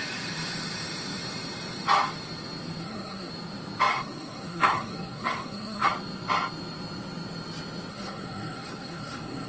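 TCS WOW steam sound decoder in a model Pennsylvania Railroad N1s 2-10-2 playing a steady hiss of steam. One sharp exhaust chuff comes about one and a half seconds in, then a run of five chuffs in quick succession midway, then only faint, regular chuffs as the model moves slowly.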